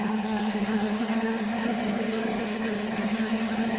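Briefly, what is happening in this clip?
Multicopter's electric motors and propellers humming steadily, heard close up from the craft itself, with a slight beating in the tone.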